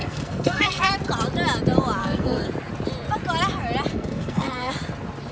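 Playground swing hangers squeaking as two swings move, a wavering high squeak that comes back every second or so in time with the swinging, over low knocks.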